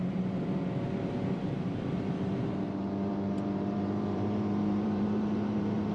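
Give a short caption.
Fiat 500 Abarth's 1.4 L MultiAir turbo four-cylinder, running a GT2860 turbocharger on the stock tune, accelerating hard through the gears, heard from inside the cabin.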